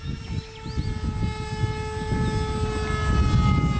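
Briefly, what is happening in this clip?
Radio-controlled scale model jet in flight, its engines giving a steady high whine over a low rumble.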